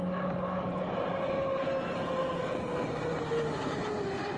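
Racing hydroplane's engine running loud and steady at speed, its pitch slowly falling as the boat passes by.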